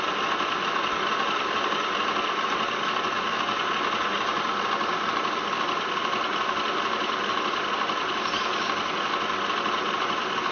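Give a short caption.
Spline rolling machine running.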